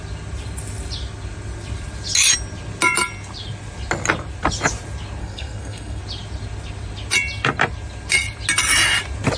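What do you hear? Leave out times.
Metal spoon clinking and tapping against a stainless-steel bowl and small seasoning dishes in scattered single strokes, some with a short ringing tone, over a steady low hum.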